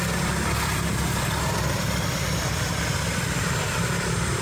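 An engine running steadily at idle, a low, even rumble.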